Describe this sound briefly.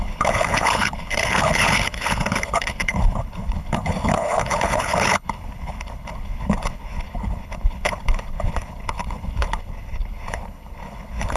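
Dry grass brushing and scraping against a camera mounted on a running dog's back, heard close up: loud bursts of rustling.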